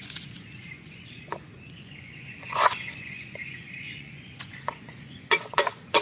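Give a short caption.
Cleaver chopping on a wooden cutting board: scattered single chops through scallions, galangal and chilies.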